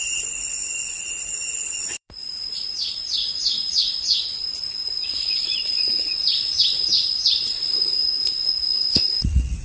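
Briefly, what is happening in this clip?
Forest ambience: a steady high insect drone, with a bird giving two runs of quick descending chirps, several in a row each time.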